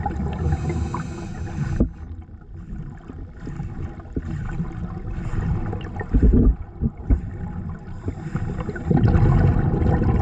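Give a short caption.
Underwater gurgling and bubbling of a scuba diver's breathing, picked up by the camera underwater. Three hissy bursts of exhaled bubbles, with a few sharp knocks in between.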